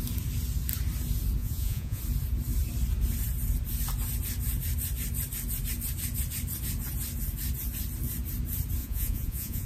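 Long fingernails scratching through short hair on a scalp, a quick, even run of dry scratching strokes that grows denser about three and a half seconds in, over a steady low rumble.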